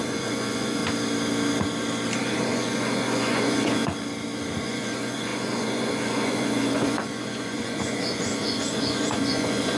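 Handheld gas torch hissing steadily as its flame softens a pine-resin work block, over a steady low hum, with a few faint clicks.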